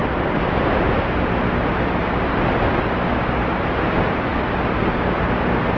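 Steady static hiss with a faint low hum underneath, unchanging throughout: the empty audio channel of an analog 5.8 GHz FPV video link as recorded with the video feed.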